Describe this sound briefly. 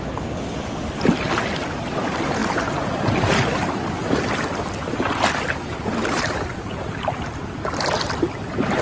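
Shallow seawater splashing and sloshing among rocks, in many short, irregular splashes over a steady wash of water.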